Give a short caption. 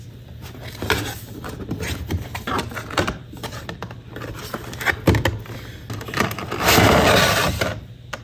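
Cardboard figure box and clear plastic blister tray being handled: the flap opened and the tray slid out, giving scattered rustles, scrapes and light clicks.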